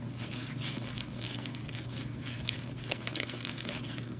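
Stack of trading cards in plastic sleeves and hard holders being flipped through by hand: irregular crinkling, rustling and light clicks of card edges and plastic, over a faint steady low hum.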